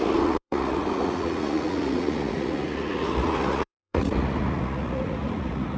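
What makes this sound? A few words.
tram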